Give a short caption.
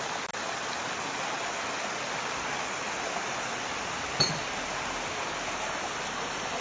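Shallow stream rushing over flat sandstone ledges: a steady rush of water.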